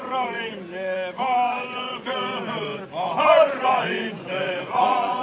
estonia, mooste, folk singers
south estonian folk singers